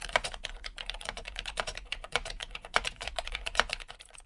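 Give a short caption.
Continuous typing on NMB Hi-Tek Series 725 'Space Invader' mechanical key switches, a deep, bassy clatter of keystrokes, demonstrated in a linear and a clicky version.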